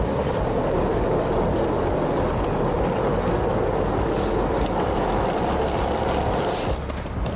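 Steady street traffic noise, dipping briefly about six and a half seconds in.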